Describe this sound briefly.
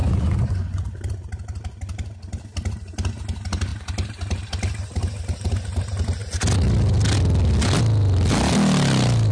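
Harley-Davidson Sportster 1200 Seventy-Two's V-twin with a Screamin' Eagle engine kit, running loud through its exhaust.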